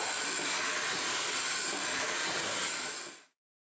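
A loud, steady hiss, strongest in the treble, that fades out about three and a half seconds in.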